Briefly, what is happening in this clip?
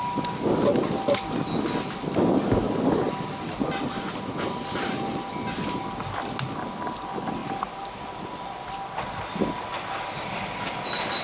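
A train running past out of sight.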